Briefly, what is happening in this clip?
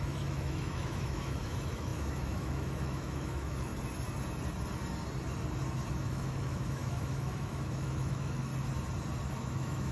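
River passenger ferry's engine running steadily, a low drone with an even rush of water and wind noise over it.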